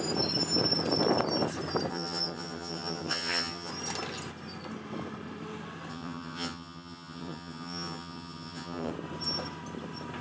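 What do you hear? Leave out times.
Tracked excavator's diesel engine running steadily while the machine travels, its steel tracks giving off intermittent high squeals and clanks.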